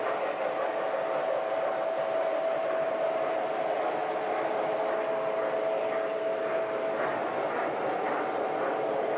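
O gauge toy trains running on a layout: a steady whir and whine of motors and gears over the rumble of wheels on the track, with faint clicks from the rail joints in the second half.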